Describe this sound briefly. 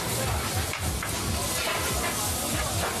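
Food sizzling as it fries on a hot cooking surface, with a metal utensil clicking and scraping against it a few times.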